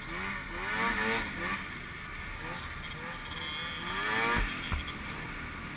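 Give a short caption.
Snowmobile engines running and revving, the engine note sweeping up and falling back several times as the sleds accelerate and ease off along the trail.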